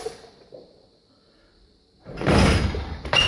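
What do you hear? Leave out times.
Barbell split jerk.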